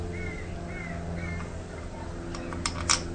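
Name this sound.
machine hum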